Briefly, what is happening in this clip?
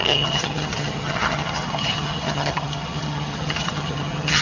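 Plastic toy fence pieces clicking and rattling as they slide out of a tipped toy dump truck bed onto sand.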